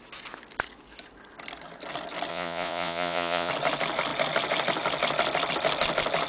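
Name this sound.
sewing machine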